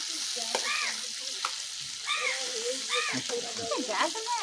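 Prawns sizzling steadily as they fry in hot oil in an iron kadai, stirred with a metal ladle. Short rising-and-falling pitched calls sound over it a few times.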